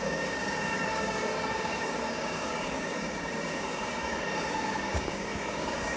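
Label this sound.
carpet cleaning machine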